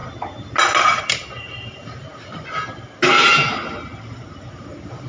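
Kitchen dishes and utensils clattering as they are handled and set down: a few clinks about a second in, then one loud clank a little after three seconds that rings briefly.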